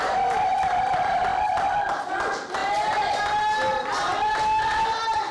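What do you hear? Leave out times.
A small group clapping while a voice holds loud, drawn-out whooping cheers, several long 'woo's one after another.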